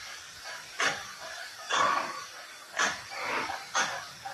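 Circa-1790 Gideon Roberts tall case clock with a wooden movement, ticking faintly and evenly about once a second.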